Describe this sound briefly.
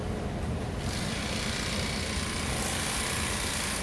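Steady low drone of sack-filling plant machinery.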